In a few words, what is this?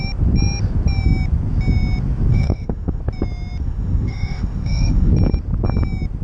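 variometer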